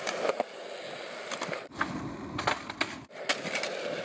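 Skateboard wheels rolling on concrete, with several sharp clacks of the board. For a second or so in the middle the rolling turns heavier and lower.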